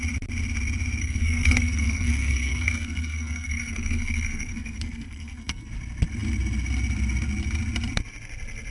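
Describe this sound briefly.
Vintage snowmobile's two-stroke engine running under way, with a heavy low rumble.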